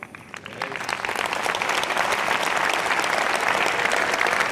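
Congregation applauding: a few scattered claps, building within about a second into steady clapping.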